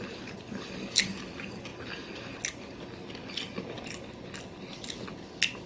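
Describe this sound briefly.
A person chewing sushi, with scattered small sharp clicks and smacks.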